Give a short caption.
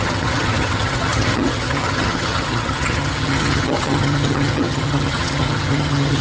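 Chicken feet and giblets sizzling and bubbling in a reducing sauce in a non-stick wok.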